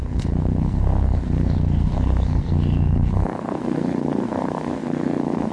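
Silver tabby cat purring: a low, rhythmic rumble that turns softer about halfway through.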